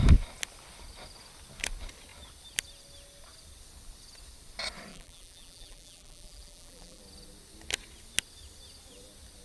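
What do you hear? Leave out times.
Outdoor bankside ambience with a steady high-pitched insect drone. Sharp clicks and knocks from a baitcasting rod and reel being handled are scattered through it.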